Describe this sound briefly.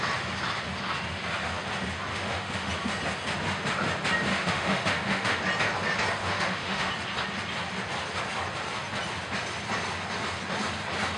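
Freight train of open coal hopper cars rolling past close by: steel wheels clattering rapidly on the rails over a steady rumble and hiss.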